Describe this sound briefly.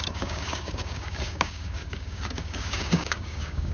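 Hands rummaging through trash in a plastic garbage bin: cardboard and plastic packaging rustling, crinkling and scraping, with scattered short knocks. A steady low rumble runs underneath.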